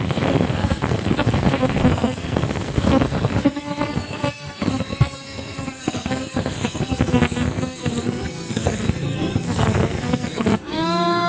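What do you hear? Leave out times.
A homemade mini grinder built from an RS380 DC motor on a single 3.7 V lithium cell starts up and spins a small metal-cutting disc with a steady high whine, the pitch wavering as the disc touches the work.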